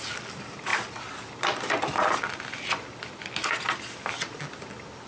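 Paper rustling as the pages of a printed instruction booklet are handled and turned: several short, quiet rustles and crinkles.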